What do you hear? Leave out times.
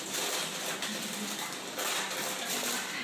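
Gift-wrapping paper rustling and tearing in a few short bursts as a small child pulls it off a present box.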